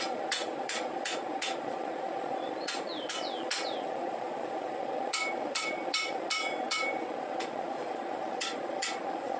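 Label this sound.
hammer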